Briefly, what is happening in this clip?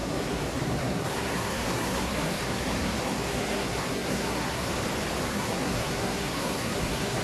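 Waterfall: falling water rushing with a steady, unbroken hiss.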